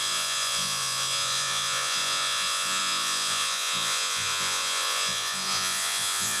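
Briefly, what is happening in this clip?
Corded circular saw running and cutting through a wooden bench top, a loud, steady whine over the noise of the cut.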